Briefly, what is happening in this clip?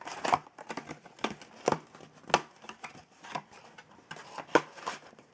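A cardboard trading card box being opened and handled: irregular scrapes, taps and crinkles of cardboard and plastic wrapping.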